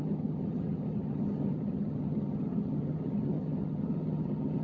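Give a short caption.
Train engine running steadily, a loud, even hum holding nearly the same pitch throughout.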